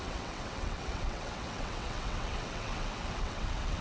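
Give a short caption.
Ocean surf breaking and washing up the beach in a steady rushing wash, with wind rumbling on the microphone.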